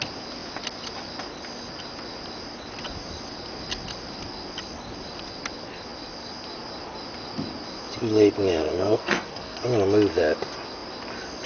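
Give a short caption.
Crickets chirping steadily in a high, even trill.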